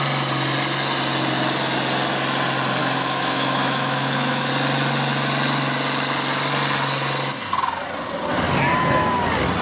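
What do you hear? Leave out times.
International Harvester turbocharged diesel farm tractor engine at full throttle pulling a weight-transfer sled.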